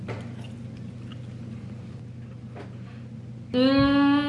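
A woman chewing a mouthful of food, then near the end a loud, long closed-mouth "mmm" of enjoyment held on one pitch. A steady low hum and a few faint clicks sit underneath.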